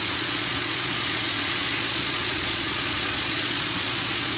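Steak frying in a pan, a steady sizzle.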